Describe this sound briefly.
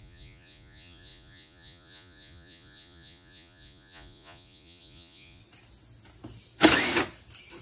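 Outdoor summer ambience: a steady high drone of insects with scattered small bird chirps.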